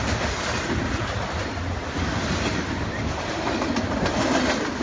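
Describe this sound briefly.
Norfolk Southern double-stack intermodal freight train rolling past close by: a loud, steady rumble of steel wheels on rail, with clickety-clack over the rail joints.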